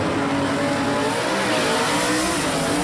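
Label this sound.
race car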